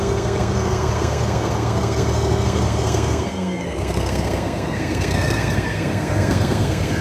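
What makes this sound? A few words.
diesel locomotive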